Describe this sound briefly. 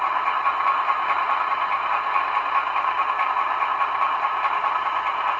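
Model locomotive sound decoder playing a Class 42 Warship diesel-hydraulic's twin Maybach engines through a small speaker.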